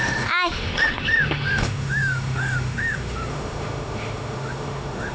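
Puppy whimpering: a string of short high-pitched whines. The loudest comes about half a second in, followed by fainter ones about two a second that trail off.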